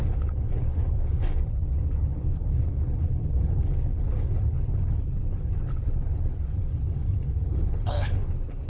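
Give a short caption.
Steady low rumble of engine and tyres, heard from inside the cab of a Fiat van driving at speed through a road tunnel.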